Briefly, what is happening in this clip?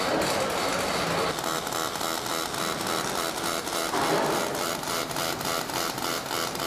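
Car body plant noise from aluminium body assembly.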